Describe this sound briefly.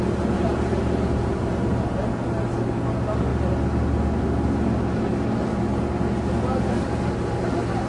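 Steady low drone of a passenger boat's engine under way, with a steady hiss over it.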